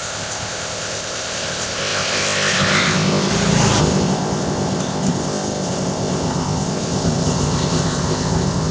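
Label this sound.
engine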